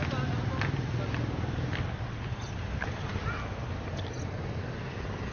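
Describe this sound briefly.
Busy street and market background: a steady low rumble of traffic with motorcycles, and people talking around.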